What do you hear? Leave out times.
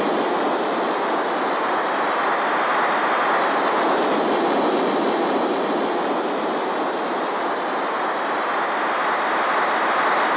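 Radio-controlled model of a Boom Overture jet airliner flying past several times: a steady jet rush and whine that swells as it comes near.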